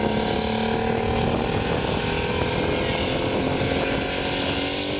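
Big rig semi tractor's diesel engine running hard under heavy load, pulling a weight-transfer sled. The engine note climbs slowly in pitch, with a high whine rising near the end.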